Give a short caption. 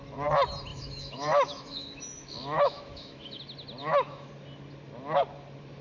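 A goose honking over and over.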